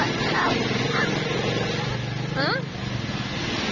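A vehicle engine running with a steady hum in street traffic for about two seconds, then fading. A child says a brief "huh?" near the end.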